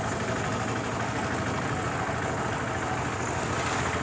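Motorcycle engine running at a steady, low road speed, its exhaust pulsing rapidly and evenly under a constant rush of riding noise.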